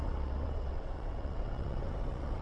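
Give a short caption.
BMW R18's 1.8-litre boxer twin running steadily, with a low rumble under wind noise.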